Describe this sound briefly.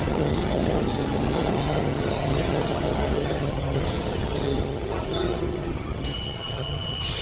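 An R46 subway train pulls into the station and brakes to a stop.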